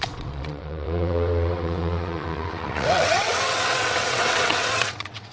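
Greenworks 40-volt brushless cordless chainsaw running with a steady electric hum. From about three seconds in the chain bites into a tree limb and a harsh rasp joins the hum for about two seconds. It stops with a few sharp clicks near the end.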